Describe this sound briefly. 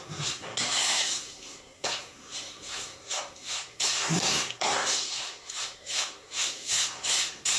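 Spoon stirring and scraping through a mixture of millet, sugar and melted butter in a plastic bowl.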